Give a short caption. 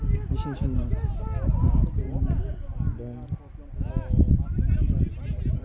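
Indistinct voices of footballers calling out across the pitch, in short scattered shouts, over a steady low rumble.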